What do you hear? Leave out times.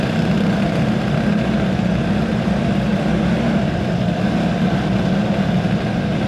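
Several dirt-track racing karts with small single-cylinder four-stroke clone engines running laps together.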